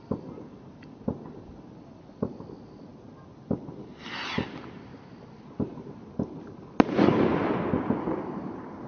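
Firework rocket display: a run of sharp bangs about a second apart, a rocket whooshing up about four seconds in, then a loud bang followed by crackling and a long echoing rumble that dies away.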